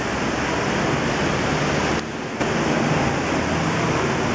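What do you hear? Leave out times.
A steady, loud rushing noise with no clear pitch.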